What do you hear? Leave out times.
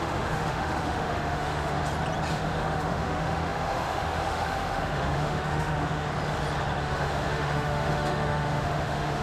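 Komatsu D60P bulldozer's diesel engine running steadily as it works, its note shifting a little over time.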